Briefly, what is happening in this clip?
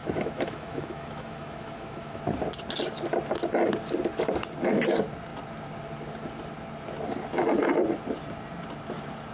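A small brass lighter being handled and worked on: irregular metallic clicks, taps and scrapes as its parts and a stick knock against it, in uneven clusters with a few louder clatters.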